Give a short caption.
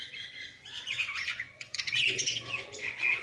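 Pet budgerigars chirping and chattering, with two longer stretches of dense chatter between scattered single chirps. A few sharp knocks are mixed in.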